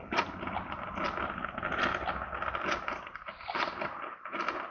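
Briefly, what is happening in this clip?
Cuisinart drip coffee maker brewing, its heater sputtering and gurgling as it pushes hot water up to the basket, an irregular crackle.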